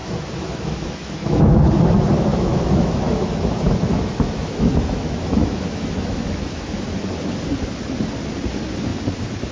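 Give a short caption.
Thunderstorm.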